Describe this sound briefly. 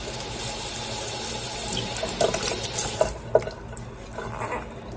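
Kitchen sink faucet running, the water splashing over a newborn puppy being bathed.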